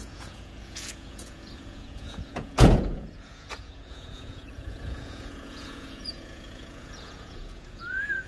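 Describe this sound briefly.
A stuck door being knocked and banged to free or shut it.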